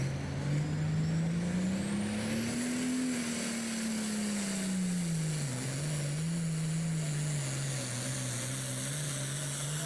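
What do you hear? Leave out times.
An International Harvester pulling tractor's 466 cubic-inch diesel runs at full throttle under load on a pull.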